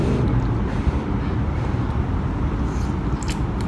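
A person eating instant udon noodles: soft slurping and chewing with a few short wet mouth sounds, over a steady low background noise.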